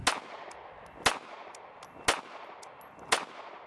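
Four pistol shots from a SIG Sauer P365 chambered in .380 ACP, fired at a steady pace about one second apart, each a sharp crack with a short echo.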